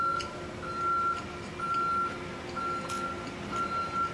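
A vehicle's reversing alarm beeping, a single high-pitched beep about half a second long repeating about once a second, with a few faint light clicks of a fork on a plate.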